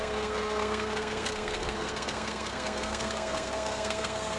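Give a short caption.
Fordson N tractor engine running steadily as it pulls a reaper-binder cutting oats, with the binder's reel, knife and canvases clattering along.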